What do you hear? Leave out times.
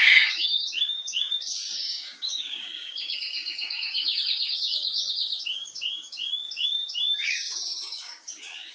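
A songbird singing: long, fast, high-pitched trills mixed with runs of quick chirps, the phrase repeating several times.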